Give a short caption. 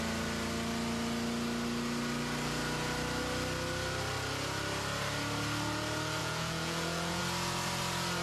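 Ford 400 (335-series) V8 with ported aluminium heads, a hydraulic roller cam and a 750 CFM carburettor, run on an engine dyno.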